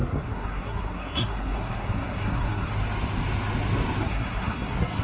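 Volvo FH 400 truck's six-cylinder diesel engine running as the tractor-trailer rolls slowly past at close range, a steady low rumble. A brief high squeak sounds about one and a half seconds in.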